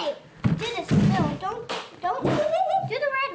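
Voices talking, with a few short dull knocks in between.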